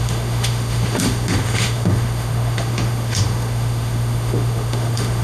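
Light clicks and knocks of a coaxial compression crimping tool and an F-connector being handled and seated in its jaw, most of them in the first half, over a steady low hum.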